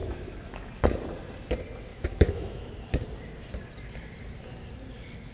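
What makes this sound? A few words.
thump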